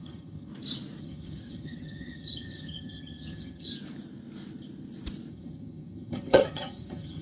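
Steel pots and pot lids clattering on a gas stove as they are handled: a short clatter, then one loud metal clang near the end, over a steady low hum.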